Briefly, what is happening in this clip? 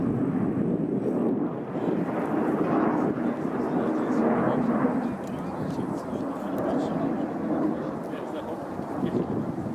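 Two Yakovlev Yak-130 jet trainers flying a display pass.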